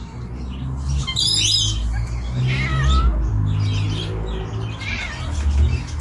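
Domestic cats and kittens meowing repeatedly, several separate calls, begging to be fed.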